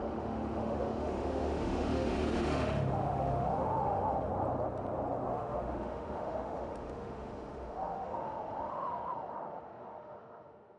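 A motorcycle engine passing by: it builds to its loudest about two and a half seconds in, then recedes and fades out near the end.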